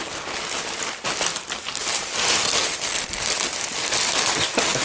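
Paper towels crinkling and rustling as they are crumpled and wrapped around a container by hand, an irregular crackle of many small clicks.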